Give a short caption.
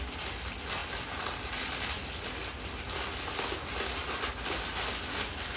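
Plastic mailer bag crinkling and rustling as it is torn open and handled, with scattered sharper rustles.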